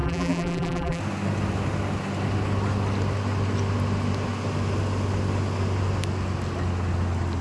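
A steady low motor hum over a constant rush of floodwater; the hum drops away near the end.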